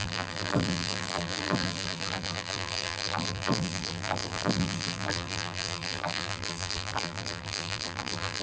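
Rapid mechanical clicking in repeated strokes as a Detroit Diesel 6V71 two-stroke engine is turned over by hand (barred over). A short falling squeak comes with several of the strokes, about once a second.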